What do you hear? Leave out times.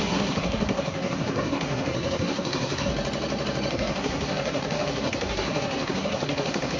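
The stationary engine driving a belt-driven ice crusher starts up.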